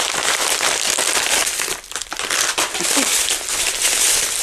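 Plastic bubble wrap crinkling and rustling as it is handled and pulled out of a parcel, a dense run of small crackles.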